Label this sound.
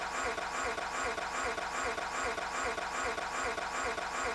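car engine starter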